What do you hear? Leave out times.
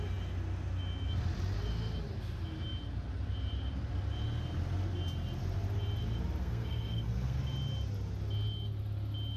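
Rough-terrain forklift's engine running with a steady low rumble, its speed rising and falling a little.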